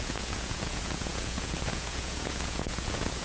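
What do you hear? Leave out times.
Steady hiss with a low hum underneath and a few faint scattered clicks.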